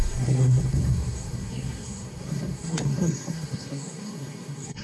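Casting a spinning rod from a kayak: a burst of handling noise and rumble at the start, then the reel being worked, with a sharp click about three seconds in.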